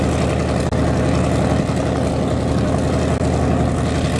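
Hawker Sea Fury's radial piston engine idling as the fighter taxies, a steady propeller-plane drone. It drops out briefly about half a second in and cuts off abruptly near the end.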